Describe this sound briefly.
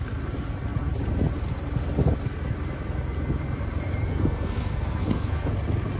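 Motorcycle engine running steadily as the bike rides along, with wind buffeting the microphone.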